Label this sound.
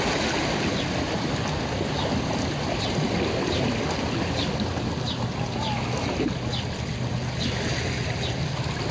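wind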